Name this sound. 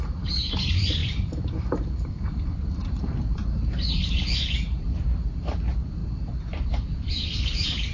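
bird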